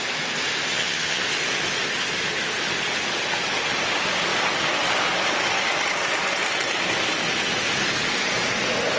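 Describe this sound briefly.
Several battery-powered Plarail toy Shinkansen trains running together on plastic track: a steady mix of whirring gear motors and clattering wheels.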